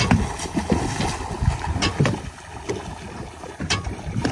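Small boat under way, water slapping and splashing irregularly against the hull, with wind buffeting the microphone.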